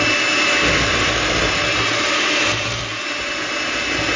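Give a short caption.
Electric mixer running steadily with a high whine, its beaters whipping cream in a bowl.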